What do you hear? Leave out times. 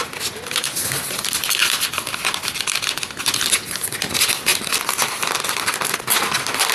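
Wrapping paper crinkling and rustling as it is folded and gathered by hand around a bouquet stem.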